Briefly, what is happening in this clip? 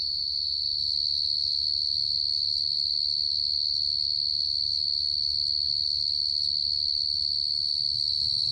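A burrowing field cricket singing at the mouth of its burrow.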